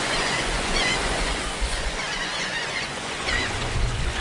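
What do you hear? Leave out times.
Sea surf washing with a steady hiss.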